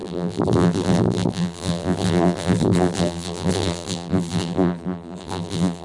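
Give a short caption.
Two dogs playing tug-of-war over a rope toy.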